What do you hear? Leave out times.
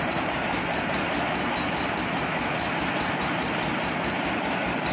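Yanmar TS230-R single-cylinder diesel engine running steadily with a regular knocking pulse.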